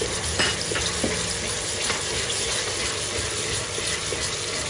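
Onion, grated tomato and green chillies sizzling in hot mustard oil in an aluminium pot as a wooden spoon stirs them: a steady frying hiss, with a couple of light spoon knocks in the first second or so.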